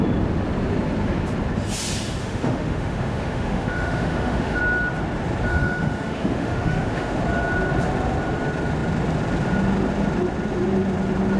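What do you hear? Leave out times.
Heavy diesel engines of a container reach stacker and semi-tractor trucks running in a dense, steady rumble.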